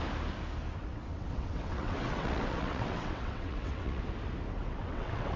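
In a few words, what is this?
ocean waves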